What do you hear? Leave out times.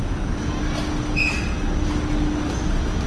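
Airport moving walkway running.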